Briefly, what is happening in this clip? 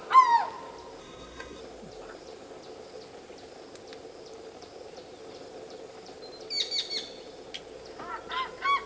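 African fish eagle calling.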